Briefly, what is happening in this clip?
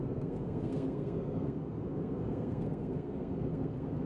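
Steady in-flight cabin noise of an Airbus A320-214 airliner, heard from a window seat: the low, even rush of airflow and engine drone, with a few faint ticks.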